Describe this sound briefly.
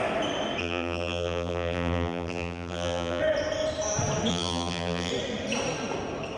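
Live basketball play on a hardwood gym floor: the ball bouncing again and again, with players' and onlookers' voices calling out, echoing in the hall.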